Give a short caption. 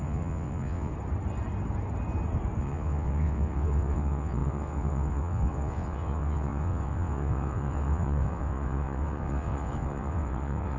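Steady outdoor background noise: a low rumble with a constant thin high-pitched tone above it.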